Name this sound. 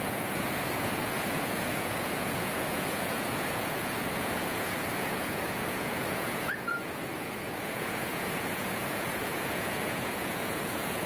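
floodwater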